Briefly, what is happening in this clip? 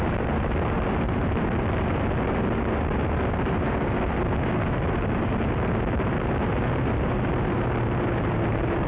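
Snowmobile engine running steadily as the sled travels along a snow trail, with wind rushing over the microphone.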